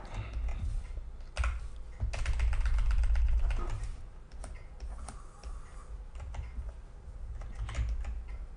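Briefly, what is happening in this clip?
Computer keyboard clicking: scattered keystrokes.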